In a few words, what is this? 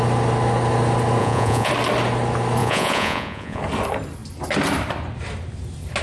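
target carrier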